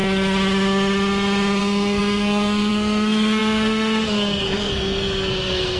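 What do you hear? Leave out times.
2006 KTM EXC 125 two-stroke engine with an FMF Shorty silencer, ridden hard.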